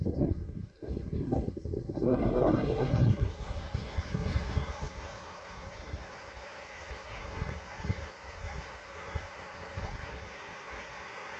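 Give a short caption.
Wind buffeting the microphone in irregular low gusts over a faint, steady outdoor background.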